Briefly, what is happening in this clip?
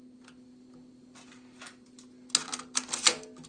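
Toshiba PC-G6R cassette deck's door being handled: light clicks.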